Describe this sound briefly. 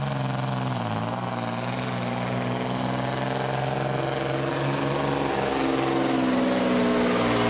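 Diesel engine of a truck-pulling truck running hard under load as it drags the weight-transfer sled, its pitch slowly rising and falling.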